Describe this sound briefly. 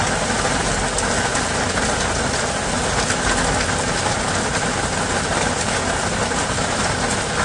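Sliced onions and garlic sizzling in oil in a frying pan, with a few sharp knocks of a spatula against the pan.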